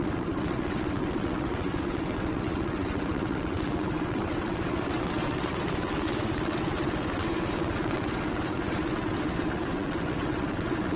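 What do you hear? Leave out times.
Engine of a 1979 Craftsman riding lawnmower, converted to run on propane, running steadily as the mower drives across the lawn.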